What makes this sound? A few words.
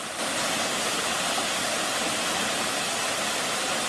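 waterfall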